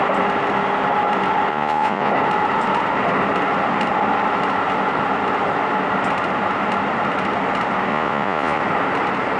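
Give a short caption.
Keikyu New 1000 series electric train heard from inside the passenger car while running at speed: a steady rumble of wheels on rail under a held electric motor whine that drifts slowly in pitch, with a few scattered knocks from the track.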